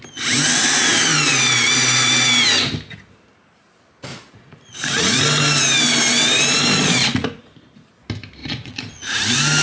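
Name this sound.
cordless drill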